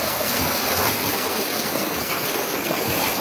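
Water gushing steadily into a concrete tank from a pumped outlet: an unbroken rushing and churning.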